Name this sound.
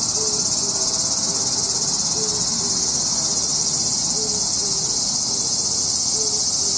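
insects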